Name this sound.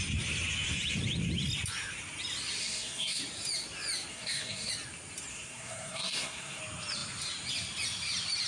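birds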